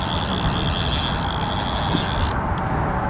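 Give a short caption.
Steady rumble of road traffic crossing the bridge.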